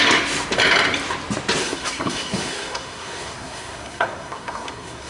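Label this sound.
hand tools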